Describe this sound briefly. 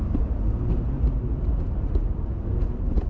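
Steady low rumble from a cat stroller being pushed along a city sidewalk, its wheels rolling over the pavement and jostling the recording phone, with scattered clicks and knocks.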